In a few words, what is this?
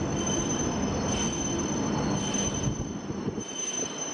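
train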